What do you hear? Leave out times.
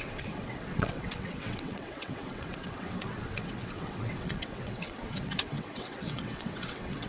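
Hands working with cable wires and heat-shrink tubing on a wooden table: scattered light clicks, clinks and rustles.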